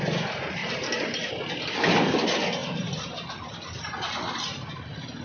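Passing street traffic: motorcycle engines and a small goods truck driving by close, under a steady engine hum. A loud, noisy pass-by starts about two seconds in and fades over the next second or two.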